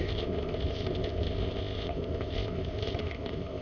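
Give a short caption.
Wind buffeting the GoPro's microphone and tyres running on tarmac as a Felt Edict Elite bicycle rides fast downhill, with a few sharp clicks.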